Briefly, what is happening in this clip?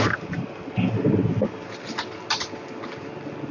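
Plastic packaging and bubble wrap crinkling as a bagged jersey is handled.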